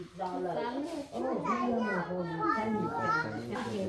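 Only speech: people talking, with what may be a child's voice among them.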